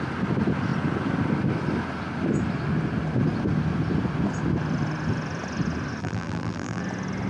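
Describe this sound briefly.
Horses working on sand arena footing: hoof sounds over steady outdoor background noise.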